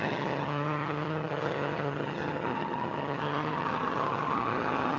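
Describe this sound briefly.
Drift car engine revving hard, its pitch climbing and dropping again and again as it slides, with tyres squealing.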